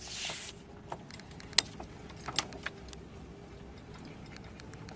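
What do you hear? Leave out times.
Vehicle cab on a rough dirt track: the engine note rises and falls slowly over a steady low rumble, with frequent sharp rattles and knocks from the bumps. A brief hiss comes late on.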